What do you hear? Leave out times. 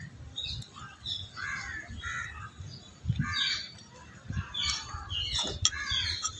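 Birds calling over and over in short notes.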